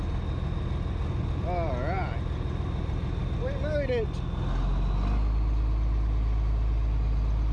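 Farm tractor's diesel engine running, heard from inside the cab as a pulsing low rumble. About halfway through, the note changes to a steadier, deeper hum. Two short voice-like sounds come through at about two and four seconds.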